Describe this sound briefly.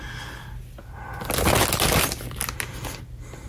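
Small clear plastic parts bags crinkling as they are handled, in two short bouts.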